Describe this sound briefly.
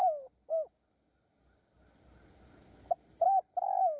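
Spotted dove cooing loudly.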